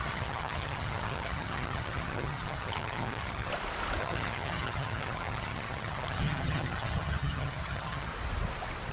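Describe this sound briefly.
Water sloshing and splashing around a person wading waist-deep, over steady flowing water, with a few louder surges.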